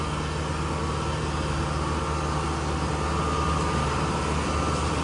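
Kubota DC-60 combine harvester's diesel engine running steadily under load as the tracked machine creeps up loading ramps onto a truck.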